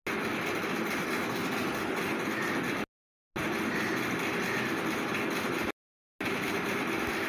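Steady background noise with a faint low hum, cutting off abruptly into dead silence three times and resuming each time after about half a second.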